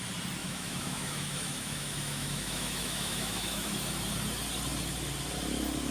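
Motor vehicle engine running, a steady low rumble over road traffic noise that grows a little louder near the end.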